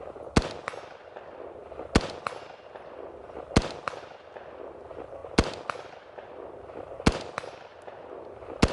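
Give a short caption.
LMT MARS-L 5.56 mm rifle fired in slow, aimed semi-automatic fire.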